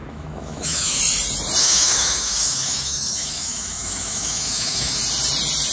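Handheld garment steamer hissing as it blows steam onto a cotton fabric tapestry to take out fold creases. The hiss starts about half a second in, gets louder shortly after, and cuts off abruptly near the end, with a steady low hum underneath.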